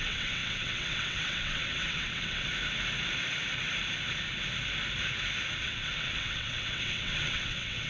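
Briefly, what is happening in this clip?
Cruiser motorcycle running steadily at highway speed: a low engine drone under loud, even wind rush on the handlebar-mounted camera's microphone.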